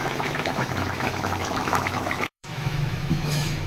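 Thick, nearly dry fish curry bubbling and crackling in a pan as a spoon stirs it. The sound cuts off abruptly about two and a half seconds in, and a quieter low steady hum follows.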